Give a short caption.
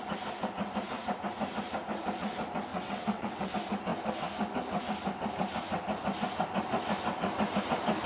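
Stanier 8F 2-8-0 steam locomotive No. 48624 working a train up a bank.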